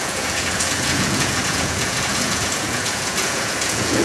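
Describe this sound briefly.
Thunderstorm: steady rain with thunder rumbling several times.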